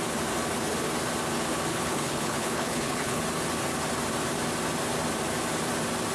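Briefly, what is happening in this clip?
Steady mechanical hum and hiss of a CNC tool grinder's coolant unit and its pump motor running, with a few steady low tones and no change in pitch or level.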